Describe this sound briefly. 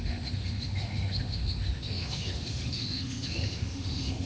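Outdoor wildlife ambience: a continuous high-pitched, rapidly pulsing trill with scattered chirps. Low rumbles run beneath it.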